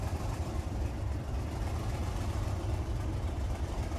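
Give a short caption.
Class 37 diesel locomotives' English Electric V12 engines running with a steady deep rumble.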